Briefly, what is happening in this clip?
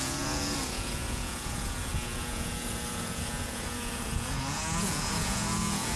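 Gas string trimmer (weed whacker) running, its engine pitch rising and falling again and again as the throttle is worked, with stretches of louder high hiss.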